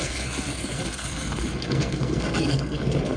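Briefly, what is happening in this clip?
Small radio-controlled model tractor's electric motor and gearbox whirring steadily as it crawls over gravel, with stones crunching and clicking sharply under its wheels now and then. The sound drops out briefly a few times.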